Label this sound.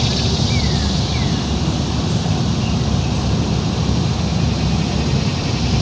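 insect chorus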